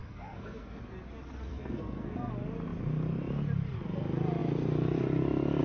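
A motorcycle engine approaching, growing steadily louder over the last few seconds and loudest near the end, over a steady low rumble of street traffic.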